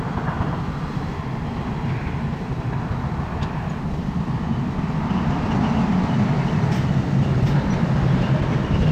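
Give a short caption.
SANY crawler excavator's diesel engine running under load as it digs wet soil.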